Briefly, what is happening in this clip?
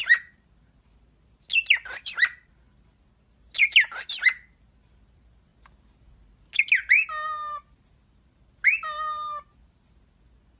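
Cockatiel whistling to its own reflection in a mirror.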